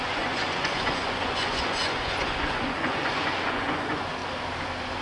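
Tracked excavator at work on a demolition: its diesel engine runs steadily under a dense mechanical clatter, with scattered metallic clanks from its demolition attachment working on the building.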